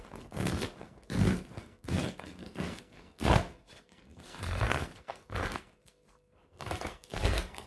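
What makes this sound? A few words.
bread knife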